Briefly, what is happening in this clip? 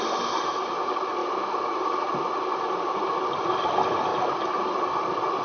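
Underwater ambience recorded on a scuba dive: a steady bubbling, watery noise.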